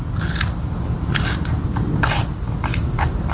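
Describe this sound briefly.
Leopard tortoise biting and crunching its food with its beak.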